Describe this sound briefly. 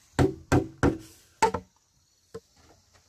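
Hollow knocks on bamboo.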